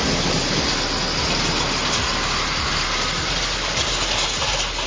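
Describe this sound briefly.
Heavy snow-clearing vehicles, a motor grader and a Mercedes Unimog with a front plough, running: a steady low engine rumble under a dense, even hiss.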